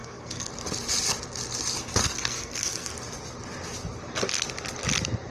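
Plastic packaging crinkling irregularly as it is handled, with a few short knocks as a small cardboard jewelry box is moved and set down on the table.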